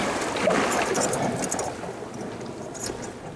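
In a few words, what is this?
water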